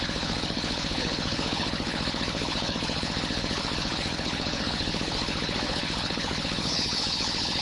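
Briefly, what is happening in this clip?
Homemade bench circular saw running steadily.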